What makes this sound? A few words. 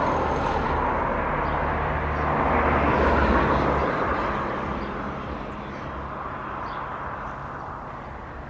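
jet airliner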